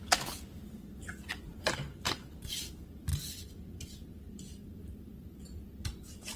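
Tarot cards being handled and dealt onto a wooden table: a quick cluster of card snaps at the start, then scattered light taps and slides as single cards are laid down.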